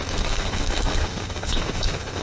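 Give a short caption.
Distant gunfire.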